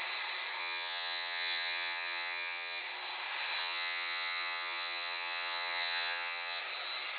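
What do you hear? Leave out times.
Jet engines of a Boeing 747-400 running as the airliner moves along the ground: a steady rush with a thin high whine on top, slowly getting quieter.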